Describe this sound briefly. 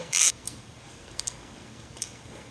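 Socket ratchet wrench clicking in five short runs, working bolts, with a few single metallic clicks before and after.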